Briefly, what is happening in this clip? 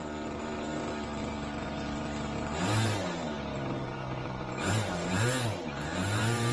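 Model aircraft glow engine on a Limbo Dancer funfly plane running up.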